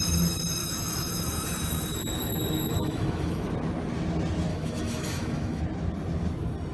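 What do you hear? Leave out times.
Freight train of multilevel autorack cars rolling past close by, a steady rumble and rattle of wheels on rail.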